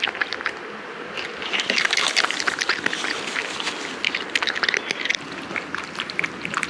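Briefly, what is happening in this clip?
A cat crunching dry kibble close to the microphone.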